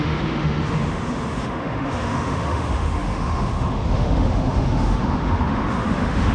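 Street traffic: cars passing, with a low rumble that grows from about three and a half seconds in.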